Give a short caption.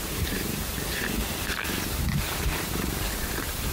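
Domestic cat purring faintly close to the microphone while being stroked.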